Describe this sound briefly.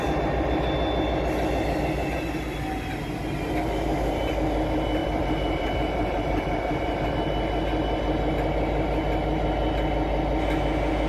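Class 57 diesel-electric locomotive with an EMD two-stroke V12 engine running loud and steady as it passes slowly close by, with a faint high whine that drops slightly in pitch.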